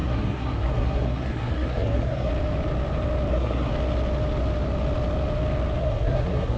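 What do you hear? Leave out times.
Helicopter in flight heard from inside its open-door cabin: a steady, deep rotor and engine drone under a rush of wind noise.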